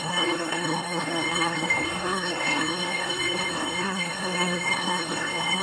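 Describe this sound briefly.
Stationary exercise bike running steadily under hard pedalling: a continuous mechanical whir with several fixed high-pitched tones and a slight rhythmic pulse underneath.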